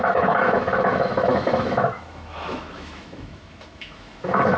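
Shisha water bubbling in the hookah's base as smoke is drawn through the hose, a rapid gurgle lasting about two seconds. After a quieter pause, a second draw starts the bubbling again near the end.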